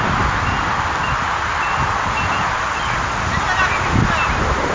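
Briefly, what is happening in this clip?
Outdoor ambience of wind gusting on the microphone, a low uneven rumble, with faint short high chirps of birds scattered through it.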